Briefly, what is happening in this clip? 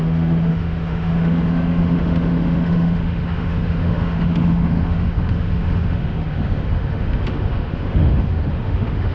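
Vehicle driving on a gravel road: steady rumble of tyres on the road surface.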